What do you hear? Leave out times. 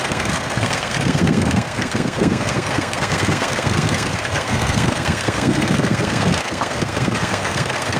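Steady rain falling, an even hiss with an uneven low rumble underneath.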